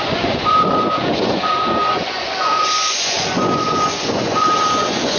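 Heavy-machinery reversing alarm beeping steadily, about one beep a second, over continuous machinery noise and voices.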